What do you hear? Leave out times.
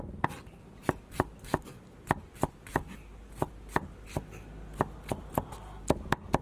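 Cleaver chopping tomatoes on a wooden chopping block.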